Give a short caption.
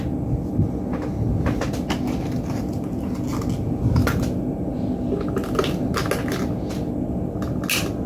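Steady low electrical hum with scattered light clicks and knocks from circuit-board parts and tools being handled on a workbench.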